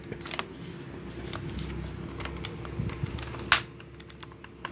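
Handling of a spring airsoft PDW replica: small plastic and metal clicks and rattles as its parts are worked, with one sharper click about two-thirds of the way through. A faint steady hum runs underneath.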